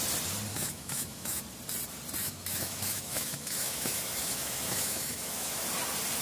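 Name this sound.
MIG welder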